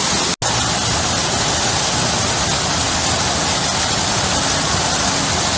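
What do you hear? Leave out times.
Water from a small rock garden waterfall pouring and splashing into a pool, a steady even rush.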